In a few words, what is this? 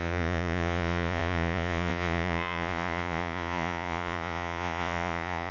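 traffic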